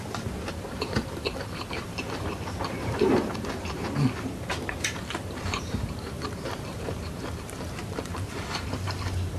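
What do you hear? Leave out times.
Close-miked eating sounds: a person chewing and biting rice and fried gourami, with many scattered wet mouth clicks and smacks.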